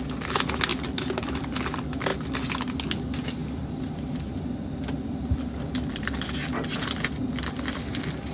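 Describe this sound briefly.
Panini Prizm basketball card pack wrappers being torn open and crinkled by hand.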